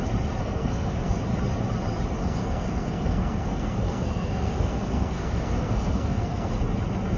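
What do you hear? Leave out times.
A car driving along a highway: steady road and tyre noise with a low engine rumble.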